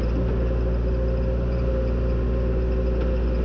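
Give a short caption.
John Deere 270 skid steer's diesel engine running steadily, heard from inside the cab.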